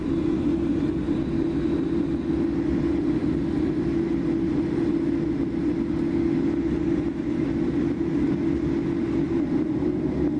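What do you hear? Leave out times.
Cabin noise of a Boeing 737-800 taxiing, heard from a seat over the wing: its CFM56 jet engines running steadily at low taxi power as a hum over a continuous low rumble.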